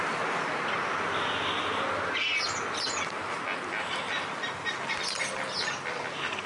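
A flock of flamingos calling: a scatter of short calls starting about two seconds in. Under them is a steady rushing background that eases off as the calls begin.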